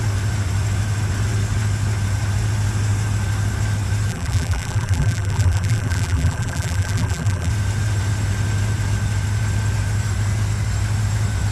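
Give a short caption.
1987 Chevrolet K10's carbureted small-block V8 idling steadily, warming up on its first run after a blown head gasket was replaced.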